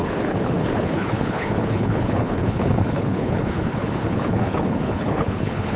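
Wind buffeting the microphone: a steady, rumbling rush of noise.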